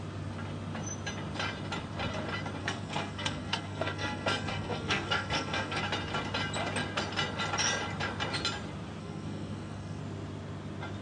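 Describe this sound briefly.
Caterpillar 325CL excavator's diesel engine idling steadily.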